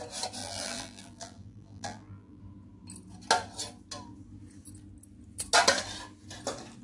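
Wooden pestle pounding and grinding gongura (sorrel leaf) paste in a stone mortar: irregular strokes and scrapes of wood on stone.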